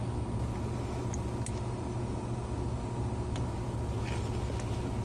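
A few small sharp clicks of a plastic OBD2 connector and its terminals being handled and pushed, the sharpest about one and a half seconds in, over a steady low hum.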